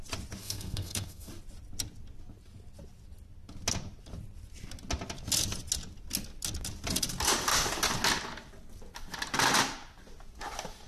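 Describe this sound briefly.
Irregular plastic clicks, knocks and scraping as a gloved hand slides paper feed rollers off and onto their shafts in a laser printer's paper feed.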